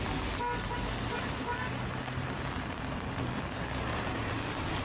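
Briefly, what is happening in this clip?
Steady rain hiss with the low rumble of a Boeing 787-9's jet engines as it taxis.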